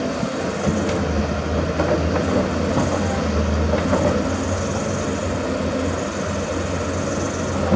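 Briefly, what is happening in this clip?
CAT 320D hydraulic excavator working in rock: its diesel engine drones steadily under load, with scattered clanks and knocks of stone against the steel bucket and tracks.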